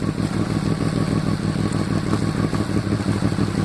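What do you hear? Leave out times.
Honda VFR Interceptor's V4 engine idling steadily in gear on its stand, turning the rear wheel and chain.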